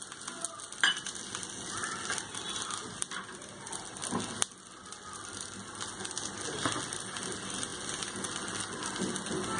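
Masala omelette frying on a flat griddle (tawa) in oil just poured round its edges: a steady, fairly faint sizzle and crackle. A couple of light knocks stand out, one early and one just before the middle.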